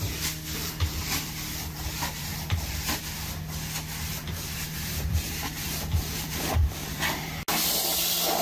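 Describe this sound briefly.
Carpet steam cleaner's (hot-water extraction) stair tool worked over carpeted stair treads: a steady hiss of spray and suction over the machine's steady hum.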